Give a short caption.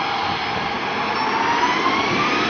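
Southwest Boeing 737-800's two CFM56-7B turbofans spooling up to takeoff thrust.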